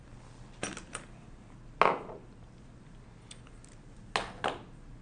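Metal calculator parts, gear wheels among them, being set down and moved on a tabletop: several light clinks and knocks, the loudest, with a short ring, about one and a half seconds in.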